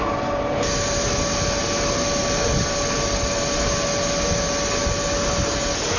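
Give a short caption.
Automated stator lacing machine running.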